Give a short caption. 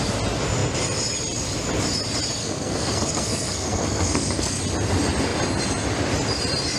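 CSX freight train's cars rolling steadily past, the steel wheels giving a continuous high, wavering squeal over the rumble of the train.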